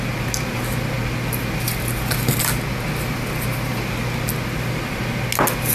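Small clicks and crinkles of candies being handled and a plastic candy bag rustling, in a few short clusters with the loudest about five seconds in, over a steady low hum.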